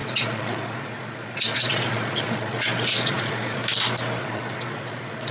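Sheets of clear plastic stamps being handled: faint scattered crinkles and clicks of the plastic in several short clusters, over a low steady hum.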